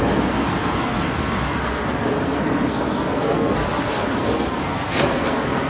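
Birds calling faintly over a steady outdoor background, with one short sharp sound about four and a half seconds in.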